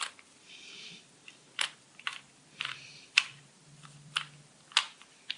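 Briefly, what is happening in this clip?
A 2x2 Rubik's cube being twisted by hand.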